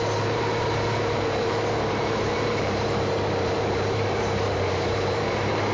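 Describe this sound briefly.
John Deere 540E log skidder's diesel engine running steadily, heard from inside the cab.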